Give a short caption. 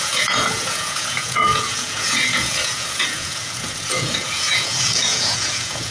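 Sliced onions sizzling in hot oil in a metal pot as they are stirred with a spatula, the onions frying to light brown.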